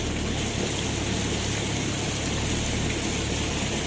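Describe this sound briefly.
Steady rushing noise of flowing water, with a low hum underneath that changes level a few times.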